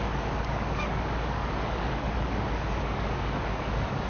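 Steady street traffic noise: a continuous low rumble with no single vehicle standing out.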